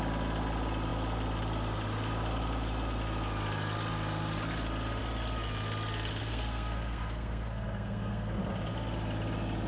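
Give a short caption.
Kioti CX2510 sub-compact tractor's diesel engine running at a steady speed.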